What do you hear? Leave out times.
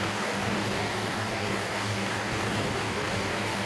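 Steady background noise: an even hiss with a low, unchanging hum.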